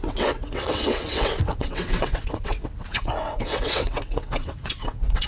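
Close-miked eating of noodles in soup: a few rushing slurps early on, then wet chewing with many small mouth clicks.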